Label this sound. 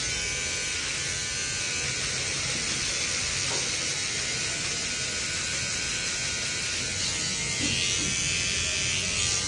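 hair clipper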